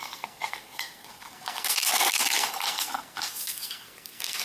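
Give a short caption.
Plastic blind-box packaging crinkling and rustling as it is handled and unwrapped by hand.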